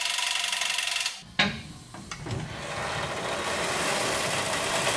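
A handheld power tool runs with a steady buzz and cuts off about one and a half seconds in, followed by a click. After that comes a rougher, uneven mechanical noise that builds.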